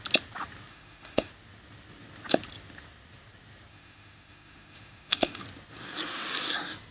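Mouth clicks and lip smacks, four sharp ones spread over several seconds, as a MAP sensor's vacuum port is sucked on and released by mouth to pull a vacuum. Near the end comes a breathy rush of air.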